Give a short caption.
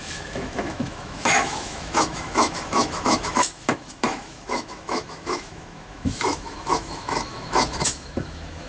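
Large steel tailor's shears cutting through tracksuit fabric on a cutting table.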